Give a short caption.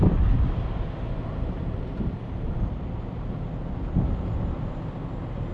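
Heavy diesel truck engine running steadily, with scattered knocks and clanks.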